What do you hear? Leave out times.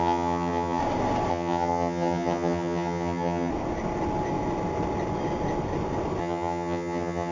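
Andritz Sprout Matador FEX-34 feed expander running.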